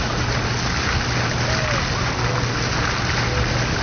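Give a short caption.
Steady outdoor ambience of wind and lapping water, with a constant low hum underneath.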